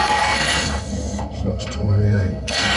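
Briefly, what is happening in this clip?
Metal lathe running under power with its gears and leadscrew driving a thread-cutting pass on an M40x1.5 thread: a steady gear whine made of several tones.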